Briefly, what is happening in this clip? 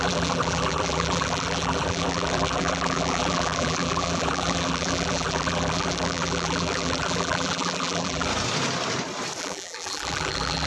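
Diesel engine of a 480 tractor running steadily under load as it drives a shaft-driven reaper cutting wheat.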